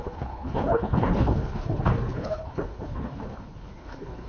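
Inside a JR East 205-series electric commuter car: a steady hum, then about a second in a loud low rumble with clattering knocks that lasts about two seconds and eases off.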